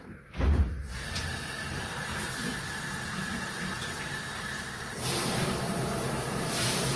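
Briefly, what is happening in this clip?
Two knocks as the bathtub mixer tap and handheld shower are handled.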